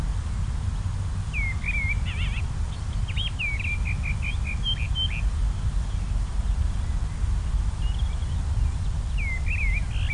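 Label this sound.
bird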